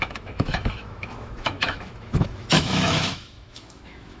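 Handheld air tool running in a short burst, just under a second, as it works a bumper screw loose. Before it come a series of light clicks and knocks from handling the tool and fasteners.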